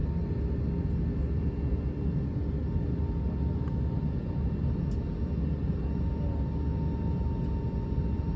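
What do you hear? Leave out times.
Cabin noise inside an Airbus A321 taxiing after landing: a steady low rumble from the engines at idle and the rolling airframe, with faint steady humming tones over it.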